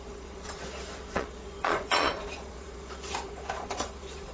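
A metal spoon clinking and knocking against a plate and containers, about six short clinks, the loudest two close together about two seconds in.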